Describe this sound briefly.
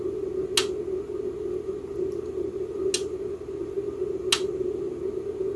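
Ryobi P117 battery charger clicking while charging: four sharp single clicks at uneven intervals over a steady low hum. The owner doesn't think the clicking is normal, and its rate varies.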